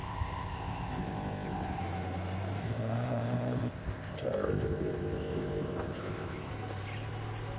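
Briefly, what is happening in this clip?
Truck engine running and revving while a winch strains under load, pulling a stuck Toyota Tundra and its trailer out of mud.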